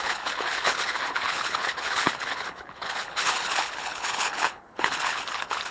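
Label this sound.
aluminum foil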